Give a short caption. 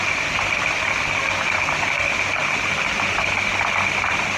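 Batter-coated chicken wings deep-frying in hot oil in a pan: a steady sizzle with fine crackling pops.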